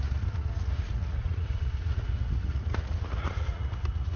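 Snowmobile engine idling with a steady low throb, with a couple of light knocks about two and a half and three and a half seconds in.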